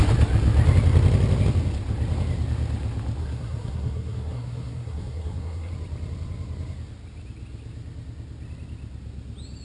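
A large touring motorcycle's engine pulls away, its low, pulsing exhaust note fading steadily as it rides off into the distance.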